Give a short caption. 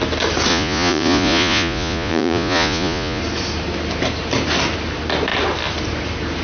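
Craft knife slicing and scoring packing tape on a cardboard box, making irregular scratches and clicks, with plastic wrap crinkling.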